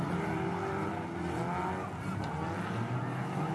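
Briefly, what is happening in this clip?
A pack of super stock-car engines racing at once, several of them revving up and down over one another.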